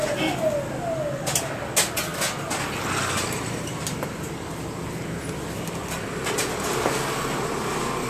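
Steady low background rumble and hum with a few sharp clicks, around one and a half seconds in and again near the end.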